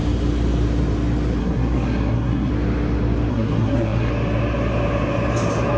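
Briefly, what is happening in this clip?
Mitsubishi IGBT-VVVF traction inverter and motors of a Yokohama subway 3000S train, heard inside the car. A steady hum runs first.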